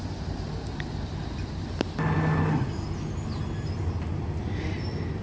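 A motor yacht's engines running steadily at idle as it is manoeuvred into a berth, with a short burst from its bow thruster about two seconds in.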